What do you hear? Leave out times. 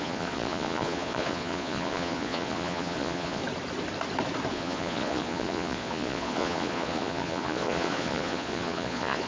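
Shallow rocky stream flowing and trickling, with scattered splashes and knocks as someone wades through the water.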